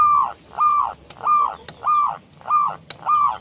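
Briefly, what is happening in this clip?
Zebra dove singing: a fast run of notes.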